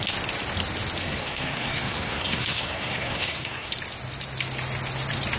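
Steady heavy rain falling, with many individual drops ticking sharply close by. A brief low hum comes in about four seconds in.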